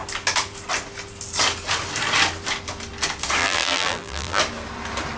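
Plastic film lid being peeled back off a hot microwave ready-meal tray: crinkling and crackling with scattered clicks, loudest about one and a half seconds in and again around four seconds in, over a faint steady hum.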